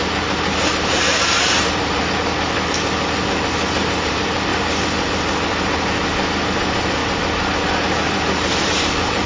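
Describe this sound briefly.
Aerial ladder fire truck's engine running steadily.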